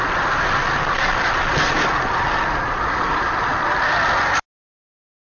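Steady road and engine noise of a car driving at highway speed, picked up by a dash cam inside the car, with a few faint clicks about one and a half seconds in. It cuts off suddenly near the end, leaving silence.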